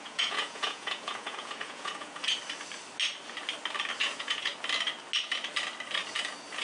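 Wooden rolling pin rolling out Welshcake dough on a floured board: a rubbing, rasping sound broken by several sharp knocks as the pin and hands bump the board.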